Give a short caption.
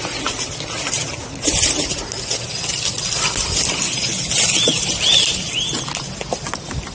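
Footsteps and a rolled electric unicycle's tyre crackling and rustling over dry leaves and twigs, with scattered twig snaps.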